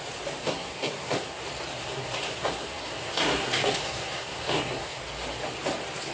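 Light rain: sparse raindrops falling and pattering at irregular intervals over a faint hiss, with a short cluster of louder drops about halfway through.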